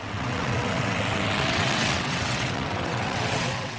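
Demolition derby cars' engines running hard and revving, loud and rough, under a wide rush of noise. It rises out of silence at the start and drops away near the end.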